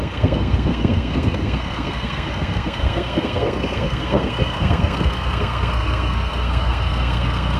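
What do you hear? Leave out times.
Large truck engines running steadily.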